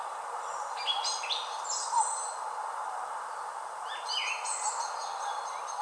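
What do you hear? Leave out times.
Wild songbirds singing and calling: a dense mix of short chirps, whistles and quick rising and falling notes, over a steady background hiss.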